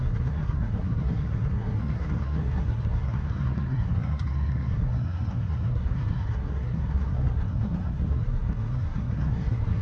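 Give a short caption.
Car engine and road noise heard from inside the cabin while driving on a race circuit: a loud, steady low drone with no clear rises or falls.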